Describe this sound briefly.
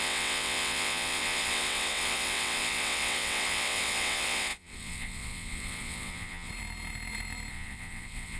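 Little Bird helicopter in flight heard from its open door: steady rotor and engine noise mixed with wind rushing past.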